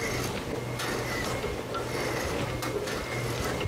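Hand threading die in a die stock turned onto a 4140 steel shaft, chasing a 14 TPI thread on a finishing pass: faint metal scraping with a few sharp ticks.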